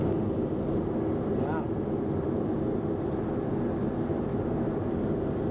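Steady road and engine noise inside a moving car's cabin, with a brief voice about one and a half seconds in.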